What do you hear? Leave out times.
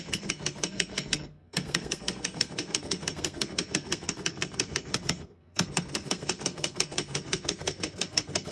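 A 1940 Underwood Universal portable manual typewriter being typed on fast.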